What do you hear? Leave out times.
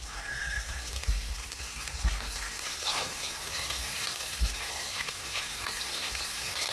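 Crabs and prawns frying in a wok, a steady sizzle, with a spatula clicking and scraping against the pan as they are stirred.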